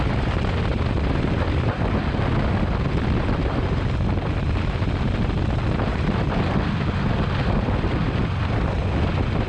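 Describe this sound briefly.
Motorcycle on the move: a steady, loud rush of wind and engine rumble, heaviest in the low end, with no let-up.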